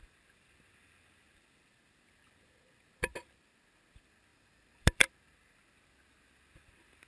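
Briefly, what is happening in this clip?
Sharp knocks and clicks from a GoPro in its waterproof housing, tied to a lead cod jigger and jerked up and down on a hand line underwater. A faint steady water hiss lies between them.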